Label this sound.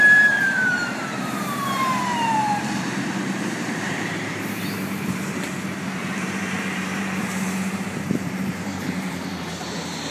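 siren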